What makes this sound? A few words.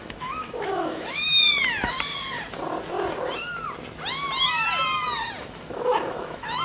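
kitten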